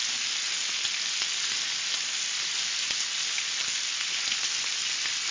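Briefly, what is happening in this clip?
Sliced smoked duck sizzling steadily on a hot grill plate, a dense, even crackle with faint tiny pops throughout.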